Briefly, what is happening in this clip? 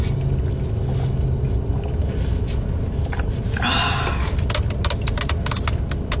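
Close-up eating sounds: chewing loaded fries and a plastic fork scraping and clicking in a foil takeout tray, over a steady low background hum.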